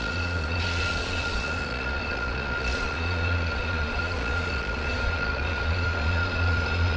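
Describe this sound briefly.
VIA Rail passenger train led by an EMD F40PH-2 diesel locomotive approaching and passing, the engine's steady low hum growing louder as it nears.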